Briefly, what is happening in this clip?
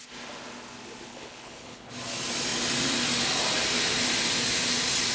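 Tormach 1100MX CNC mill cutting a delrin blank: a steady spindle hum.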